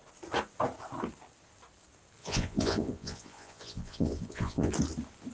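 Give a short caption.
Hands folding and pressing soft bread dough over an onion filling on a floured wooden board: sticky squishes and soft pats that come in irregular bunches with short pauses between.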